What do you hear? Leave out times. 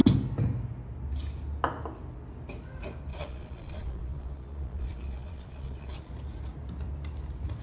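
Wire whisk stirring a thin flour-and-water batter in a bowl, the wires scraping and clicking against the bowl.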